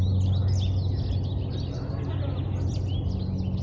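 Drone of a Cessna 310R's twin piston engines fading as the plane flies away, with small birds chirping throughout.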